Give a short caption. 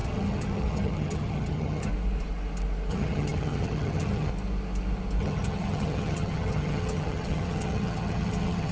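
Vehicle engine and road rumble heard from inside the cab while driving slowly.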